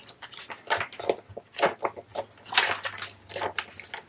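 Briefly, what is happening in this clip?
Glossy paper booklet pages being flipped and handled: a string of short papery rustles and crackles.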